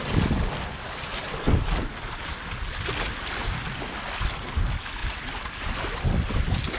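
Water rushing and splashing past a Taipan 5.7 catamaran's hulls as it sails at about 16 km/h, with wind buffeting the action-camera microphone in low rumbling gusts several times.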